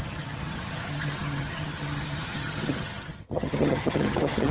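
Steady low background rumble, then after an abrupt cut about three and a half seconds in, a quick run of knocks and clatter as a wooden stretcher-ramp panel in the back of the ambulance is handled.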